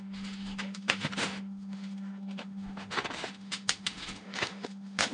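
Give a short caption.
White foam packing wrap being pulled off a bike frame, crumpled and tossed into a cardboard box: irregular rustling, crinkling and tearing, over a steady low hum.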